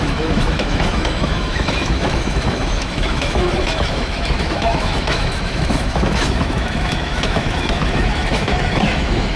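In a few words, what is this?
steam locomotive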